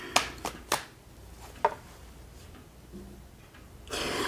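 Tarot cards being shuffled by hand: a few sharp clicks of cards striking in the first two seconds, then a short rustling burst of cards sliding together near the end.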